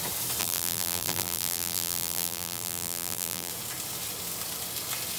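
Skinless chicken legs going into a hot, lightly oiled cast-iron skillet: a loud sizzle starts suddenly as they land and keeps on steadily. Light clicks of metal tongs against the pan come through as the pieces are moved.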